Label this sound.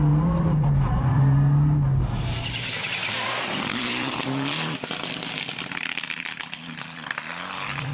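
rally car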